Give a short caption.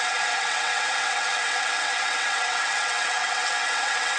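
Steady, blower-like running noise of workshop machinery with a constant high whine, unchanging throughout.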